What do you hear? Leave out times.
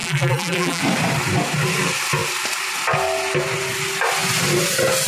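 Sliced onions sizzling in hot oil in a large aluminium cooking pot, stirred with a long metal spatula that scrapes and knocks against the pot.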